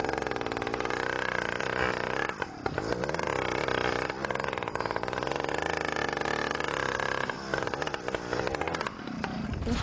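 100cc petrol bicycle engine running loud on a makeshift, cut-down exhaust pipe, revving up and down as the throttle is worked. The revs drop briefly several times, about three, four and a half, seven and a half, and nine seconds in, and pick up again.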